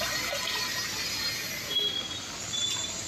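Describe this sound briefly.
Steady hiss of rain falling on a wet paved road, with a few faint clicks.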